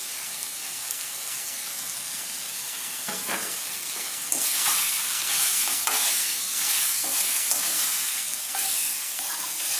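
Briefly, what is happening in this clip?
Beef pieces sizzling and frying in a kadai as their remaining liquid cooks off.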